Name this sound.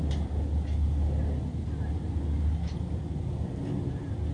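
room hum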